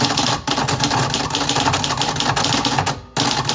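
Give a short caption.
Fast typing on a 1975 Royal Custom III manual portable typewriter: typebars striking the platen in rapid runs of clicks with short pauses between them.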